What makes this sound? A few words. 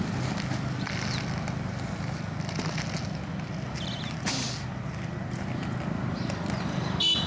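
engine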